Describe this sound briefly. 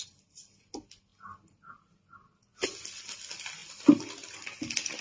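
Spatula scraping softly on the nonstick plate of an electric chapati maker.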